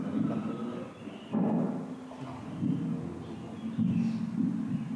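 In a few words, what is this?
microphone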